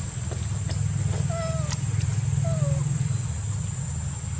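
Young macaques giving a few short, falling, meow-like calls over a steady low rumble.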